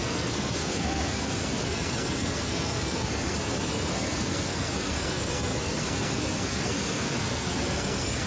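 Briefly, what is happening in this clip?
Waterfall pouring down a rock face into its plunge pool: a steady, unbroken rush of falling water.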